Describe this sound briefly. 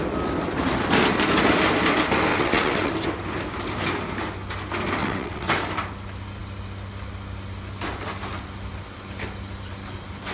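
Rear-loading garbage truck running while a stainless steel barbecue grill is loaded into the hopper and packed by the hydraulic blade.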